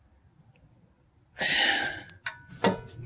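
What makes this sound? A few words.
breath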